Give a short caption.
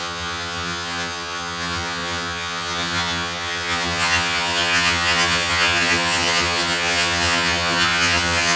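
HO-scale model train running on KATO Unitrack.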